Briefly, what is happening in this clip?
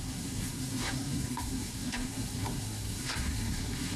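Plastic spreader scraping Bondo body filler over a filled hole in a steel door.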